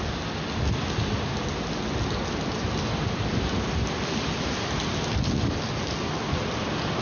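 Steady rain, an even hiss, with a few brief low thumps about a second in and again about five and a half seconds in.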